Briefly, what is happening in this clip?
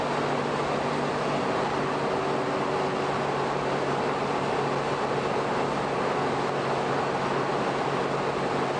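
Suzuki Every kei van with Auto Gear Shift (a 660 cc three-cylinder), heard from inside the rear cargo area cruising steadily at highway speed: a constant engine drone under tyre and road noise.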